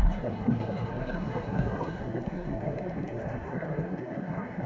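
Muffled underwater sound picked up through a camera's waterproof housing: a steady low rumble of moving water, with a couple of dull knocks near the start and faint scattered ticks.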